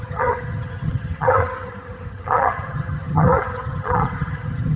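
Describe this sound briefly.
A series of about eight short pitched animal calls: a long, even one first.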